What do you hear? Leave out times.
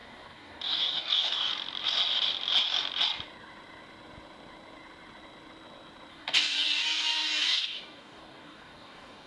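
Turnigy electric landing-gear retracts on a model jet whirring as the gear cycles up and down.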